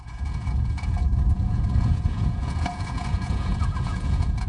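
Loud, steady low rumble heard inside a chase vehicle: the vehicle's engine running with road and wind noise. A few short knocks come through as the camera is jostled.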